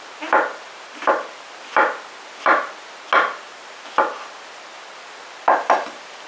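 Santoku kitchen knife slicing button mushrooms on a wooden cutting board: about eight sharp knocks of the blade hitting the wood, mostly evenly spaced, then a short pause and two quick knocks close together.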